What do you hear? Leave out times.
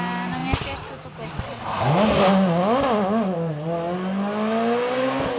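Rally car engines revving hard as cars come through a hairpin. The pitch climbs in steps with each upshift, drops back and climbs again several times.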